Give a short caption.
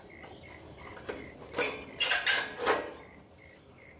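Sheet-metal panel of an air-conditioner condenser clanking and rattling as it is worked loose and pulled off by hand.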